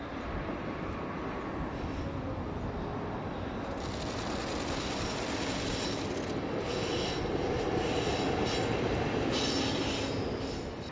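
Electric locomotive and a long train of container wagons rolling past on a curve: a steady rumble and clatter that grows louder. From about three and a half seconds in there is intermittent high-pitched wheel squeal.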